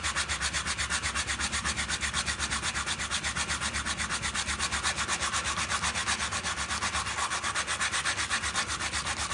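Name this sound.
hand sanding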